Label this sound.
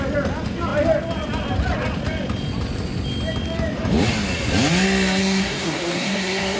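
chainsaw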